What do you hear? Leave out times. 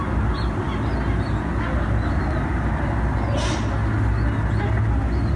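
Many short, high bird chirps over a steady low hum of city background.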